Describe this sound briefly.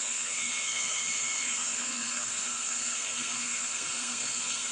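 Portland 3-in-1 electric leaf blower running steadily with its nozzle pressed into a 3-inch PVC conduit, blowing a rope-tied slug of shopping bags through the pipe. It makes an even rushing hiss with a faint steady hum under it.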